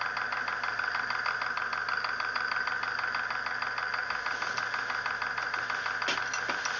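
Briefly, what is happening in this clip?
DIY Euler's disc, a polished tungsten carbide ring with a pressed-in brass weight, spinning on a glass mirror early in its spin while it still stands upright like a top. It makes a steady, rapidly pulsing whir as its rim runs on the glass, a strange noise.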